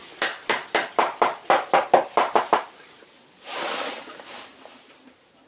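A wooden mallet knocking on a small wooden box, about a dozen quick, even strikes at roughly five a second, followed by a brief hiss.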